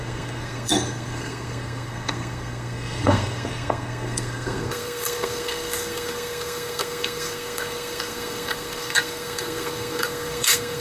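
Scattered metallic clicks and clinks of a combination wrench working a nut welded onto a snapped-off bolt, with the loudest sharp clink near the end.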